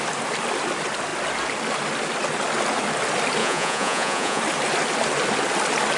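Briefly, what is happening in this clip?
Shallow forest stream flowing over rocks: a steady rush of running water.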